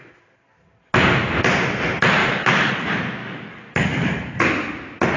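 Large ceramic floor tile being knocked down into its mortar bed: about eight sharp knocks, roughly one every half second to second, starting about a second in. Each knock rings out and echoes.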